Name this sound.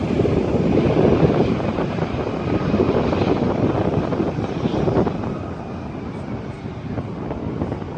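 aircraft engine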